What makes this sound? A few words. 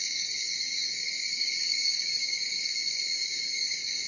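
cicada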